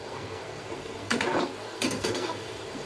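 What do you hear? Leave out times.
Bread gulab jamun balls deep-frying in hot oil in a metal kadhai: a steady sizzle, with a few short scrapes and clinks of a steel ladle against the pan.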